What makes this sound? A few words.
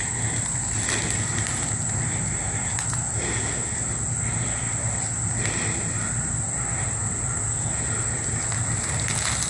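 footsteps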